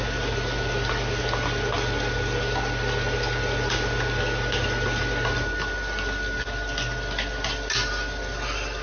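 Light clicks and taps of a utensil scraping the last egg yolk and milk from a plastic bowl into a saucepan, scattered and irregular, with one sharper knock about eight seconds in. Under them runs a steady low hum.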